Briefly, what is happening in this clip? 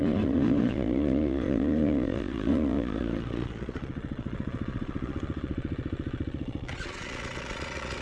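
KTM 350 EXC-F's single-cylinder four-stroke engine running under constantly changing throttle while being ridden.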